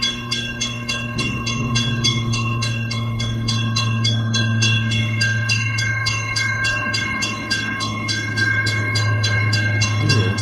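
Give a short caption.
A 7½-inch-gauge ride-on miniature train passing slowly.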